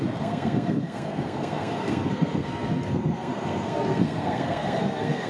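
AnsaldoBreda Sirio tram approaching on street track: a steady rumble of wheels on the rails, with a faint whine that rises and falls.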